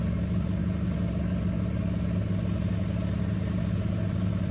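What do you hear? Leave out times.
Turbocharged Nissan Hardbody pickup's engine idling steadily under the open hood, with two slight swells in the idle.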